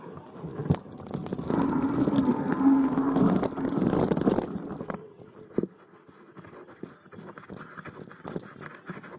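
Mountain bike rolling down a loose dirt and gravel trail: tyres crunching over stones and the bike rattling with many sharp clicks, loudest from about two to five seconds in, then quieter.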